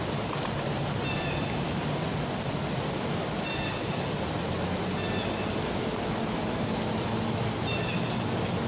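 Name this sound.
bird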